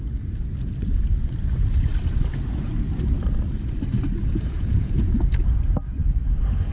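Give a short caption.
Wind buffeting the microphone in a steady low rumble, with small waves washing against the breakwater rocks.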